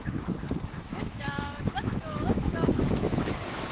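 Wind rumbling over the microphone, with a short high call and a couple of brief rising yelps about halfway through.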